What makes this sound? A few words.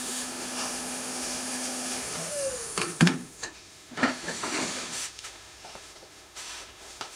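hand saw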